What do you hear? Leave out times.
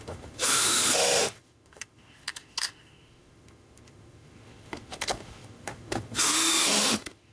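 Cordless drill/driver with a long bit driving screws into a plastic vacuum housing.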